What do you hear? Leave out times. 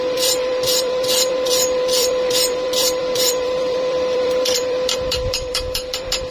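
Slag being scrubbed off a fresh stick weld on square steel tube with a hand wire brush.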